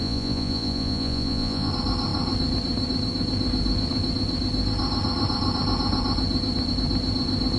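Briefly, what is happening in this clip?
Film soundtrack night ambience of insect-like trilling: a steady high-pitched trill over a low, rapidly pulsing drone.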